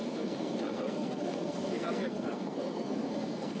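Steady noise of riding a motorbike on a road: the bike's engine and wind over the microphone, with a few spoken words about two seconds in.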